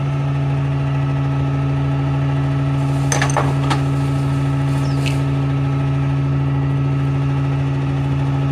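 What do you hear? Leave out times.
Rear-loader garbage truck's diesel engine running steadily at a standstill, with a few sharp clanks and a longer spell of clatter late on as trash is handled at the hopper.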